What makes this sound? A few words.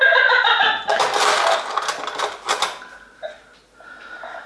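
human voice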